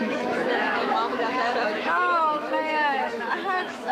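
Dinner-crowd chatter: many people talking at once in a busy dining room, with one voice standing out for a moment in the second half.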